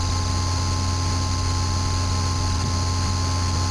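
Steady low electrical hum with background hiss and a faint high steady tone, unchanging throughout.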